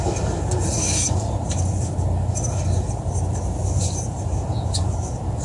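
Hands handling a new crankshaft front oil seal, giving soft rubbing and scratching with a few brief scrapes, the loudest about a second in. A steady low hum runs underneath.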